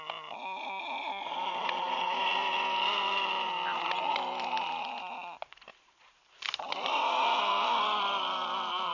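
Black stork chicks calling together in a continuous chorus of overlapping, drawn-out pitched cries, breaking off for about a second roughly two-thirds of the way through before starting again.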